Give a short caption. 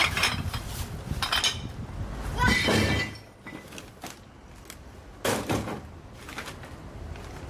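Four clattering crashes of hard objects with clinking, like glass or hard things knocking together.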